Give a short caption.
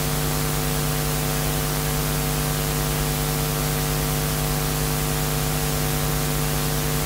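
Steady electrical mains hum with a layer of hiss.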